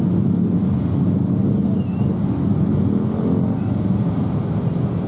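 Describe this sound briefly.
Dense motorcycle and scooter traffic, with cars among them: many small engines running together and pulling away across a railway level crossing as it reopens.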